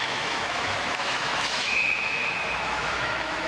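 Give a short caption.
Ice-rink game ambience: a steady din of crowd noise in the arena.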